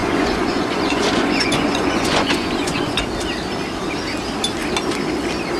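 Outdoor ambience: a steady low hiss with scattered short, high chirps and small clicks spread through it.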